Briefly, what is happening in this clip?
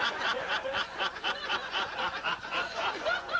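A group of people laughing and chuckling together, many voices overlapping.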